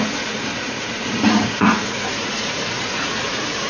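Kitchen faucet running steadily into a stainless steel sink, with a short sharp knock a little under two seconds in.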